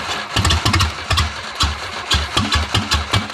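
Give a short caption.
Volvo Penta AQ130C four-cylinder marine engine cranking on its starter and firing in uneven bursts on starting fluid sprayed into the carburetor, without catching and running on its own. It goes in two spells with a short pause between.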